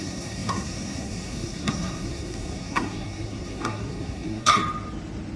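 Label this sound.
metal grille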